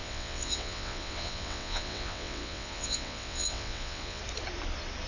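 Computer mouse button clicking several times, short sharp clicks, some in quick pairs, over a low steady hum.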